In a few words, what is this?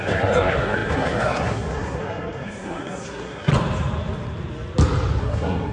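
volleyball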